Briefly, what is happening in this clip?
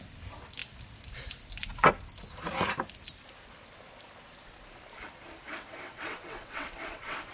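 Metal-framed bow saw cutting through an old wooden plank in quick back-and-forth strokes.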